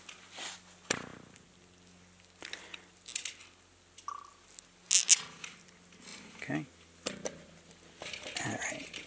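Hands fitting a plastic well cap down onto a well casing: scattered clicks and knocks of the cap, bolts and cables being handled, over a steady low hum.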